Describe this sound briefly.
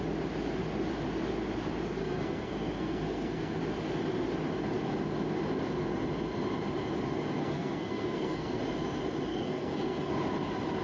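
Stockholm Metro C14 train accelerating away from a station, heard from inside the car.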